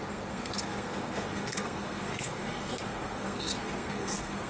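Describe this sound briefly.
Small kitchen knife slicing through okra pods held in the hand, a crisp snick with each cut, about ten cuts at uneven intervals.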